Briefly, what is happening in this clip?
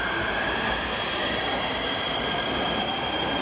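Nuremberg U-Bahn train running into the station and braking, its electric drive whining in tones that glide up and down over the rumble of the wheels.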